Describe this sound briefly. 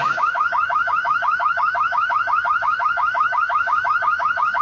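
Car alarm sounding continuously.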